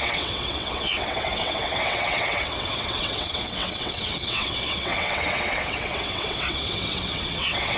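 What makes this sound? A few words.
frogs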